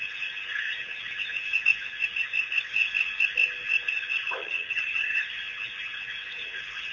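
A steady chorus of frogs calling at the waterhole, with a rapid pulsing beat of about four to five calls a second through the middle. About halfway through, an African wild dog gives one short falling yelp.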